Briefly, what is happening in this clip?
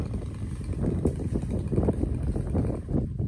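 Powered pole saw cutting overhead tree branches, running in bursts.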